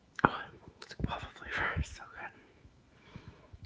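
A woman whispering: a couple of seconds of breathy, unvoiced words, then quiet.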